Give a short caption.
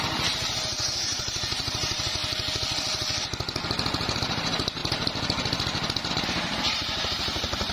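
Homemade engine-driven table circular saw ripping mahogany boards.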